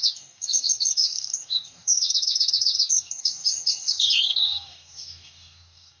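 Songbirds singing: quick high chirps and a fast trill of repeated notes, over a faint low steady hum. It fades away about four and a half seconds in.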